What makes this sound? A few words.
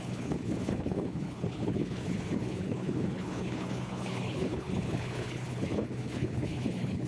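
motorboat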